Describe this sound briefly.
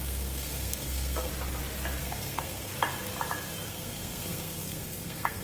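Water boiling hard around pork ribs in a ceramic pot, a steady bubbling hiss.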